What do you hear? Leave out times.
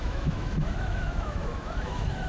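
Motor of a radio-controlled Baja Bug whining thinly as the car creeps across sand, its pitch wandering up and down with the throttle. Wind rumbles on the microphone, and there are a couple of soft thumps early on.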